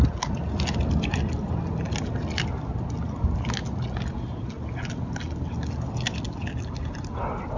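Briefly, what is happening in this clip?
Dogs chewing raw fish.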